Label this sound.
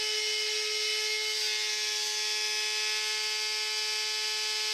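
vacuum cleaner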